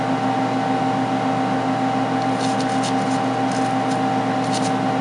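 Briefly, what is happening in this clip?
Steady electrical hum with fixed tones, like a fan or small appliance running.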